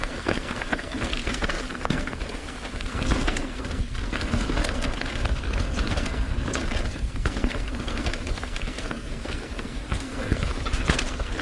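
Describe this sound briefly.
Mountain bike riding down a rough trail: continuous tyre and trail noise, with frequent knocks and rattles over bumps and wind rumbling on the helmet-camera microphone.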